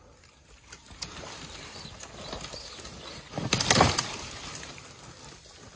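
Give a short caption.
Elephants pulling at branches in a dry tree.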